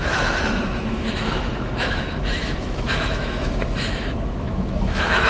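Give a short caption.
A young woman crying, with ragged, shaky gasping breaths coming at uneven intervals.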